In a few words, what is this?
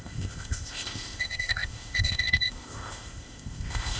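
pinpointer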